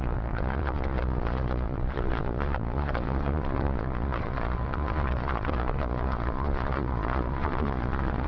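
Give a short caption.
Loud, steady wind rumbling and crackling on the camera microphone, mixed with rushing water, aboard a Nacra 15 sailing catamaran under way.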